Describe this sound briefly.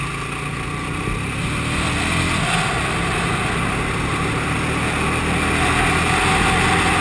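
Wind rushing over the microphone of a moving motorcycle, with the TVS Apache RTR 180's single-cylinder engine running underneath.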